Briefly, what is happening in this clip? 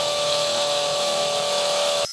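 Makita 40V XGT GPH01 brushless hammer drill in hammer mode, boring into a concrete block: steady hammering noise with a motor whine.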